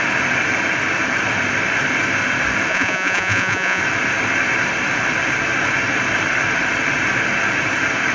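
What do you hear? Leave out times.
Zanussi ZWF844B3PW washing machine filling, with water hissing steadily as it pours into the drum.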